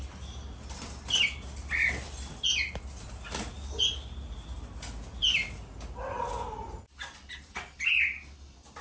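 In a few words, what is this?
bulbul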